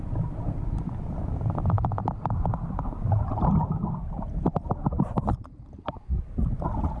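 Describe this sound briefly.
Muffled rush and gurgle of water moving around an underwater action camera as a snorkeler swims, surging in level, with scattered sharp clicks.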